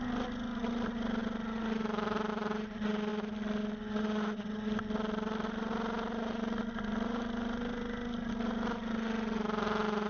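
Kawasaki Ninja 1000's inline-four engine running at a steady cruise on the highway, its note rising and falling slightly in pitch.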